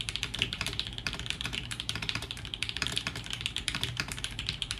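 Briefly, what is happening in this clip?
Fast touch-typing, about 108 words per minute, on a TGR Alice mechanical keyboard in a polycarbonate case with an FR4 plate and lubed Shiro switches. A dense, steady stream of keystroke clacks, broken by a few brief pauses.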